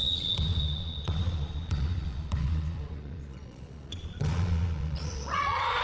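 A volleyball bounced repeatedly on a wooden sports-hall floor, about once every two-thirds of a second, with a referee's whistle blowing once in the first second. About four seconds in there is one sharp, loud hit, the ball being served, and near the end loud shouting from players and spectators starts.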